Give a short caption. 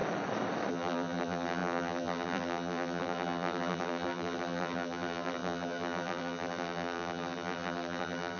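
Coleman 200A pressurized white-gas lantern burning at full light, giving a steady hiss from its generator and burner.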